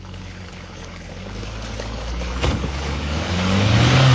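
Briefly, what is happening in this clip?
Dacia Duster 1.5 dCi 4x4 engine pulling up a muddy grass track.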